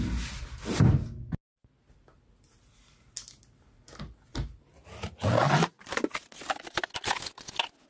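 A cardboard box being handled and opened: a couple of thumps as it is set down, then, after a short silent gap, a scissor blade scraping along the packing tape, followed by cardboard flaps rustling and light clicks from the cans inside being touched.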